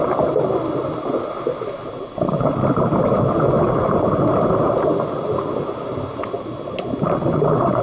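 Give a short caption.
Scuba diver's breathing heard underwater.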